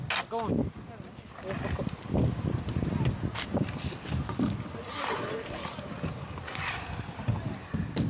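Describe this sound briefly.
Stunt scooter being ridden on skate-park ramps: irregular clacks and knocks of wheels and deck on the surface, with faint voices in the background.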